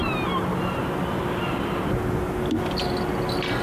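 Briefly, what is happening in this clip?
Many short bird calls, coming one after another throughout, over a steady outdoor background hum.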